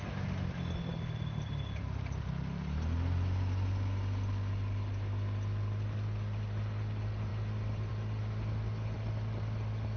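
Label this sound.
go-kart engine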